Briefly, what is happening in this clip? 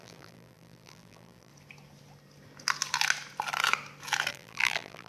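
Pit bulls panting and eating raw duck necks and meat: irregular bursts of wet chewing, biting and crunching come and go, over a steady low hum.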